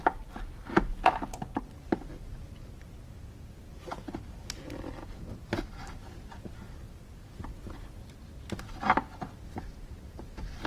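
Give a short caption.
Scattered light clicks, taps and rubbing as a hand tool and gloved hands work a rubber vacuum line off its fitting behind the throttle body.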